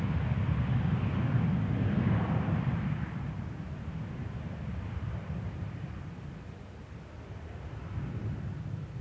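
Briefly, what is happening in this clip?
Airbus A320-232's twin IAE V2500 turbofan engines spooling up for take-off.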